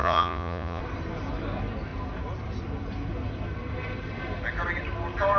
British Superbikes ... 2000 ... race one ... Snetterton ... one point stereo mic to minidisk ... time approx ...
25 June, 12:00